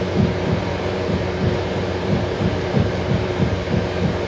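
Steady low mechanical hum with a fast, even low-pitched pulsing, about three pulses a second, like a motor or fan running.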